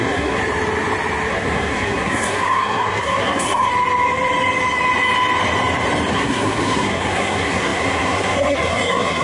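Electric multiple unit local train passing close by: a loud, steady rumble of wheels on rail with several high, slowly drifting tones above it.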